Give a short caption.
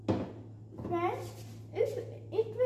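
A plate being put into a refrigerator.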